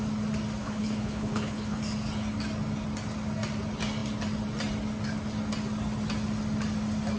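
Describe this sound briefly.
Food sizzling on a flat steel teppanyaki griddle while a metal spatula and knife scrape and tap against the plate in irregular clicks, cutting and turning cubes of steak and chicken. A steady low hum runs underneath.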